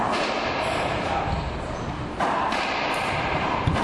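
Racquetball thumps echoing off the walls of an enclosed court, over a steady noisy background. The loudest hit comes a little past halfway, with a low thud near the end.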